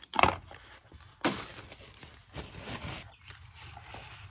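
A sharp click about half a second in, then paper rustling and crinkling as a pocketknife is wrapped in it by hand.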